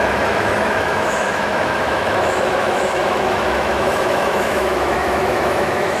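MTR Tung Chung Line K-train electric multiple unit pulling out of the platform, its wheels and motors running loud and steady, with a steady whine over the rumble.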